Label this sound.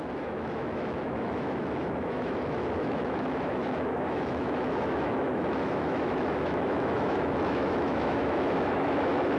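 ambient noise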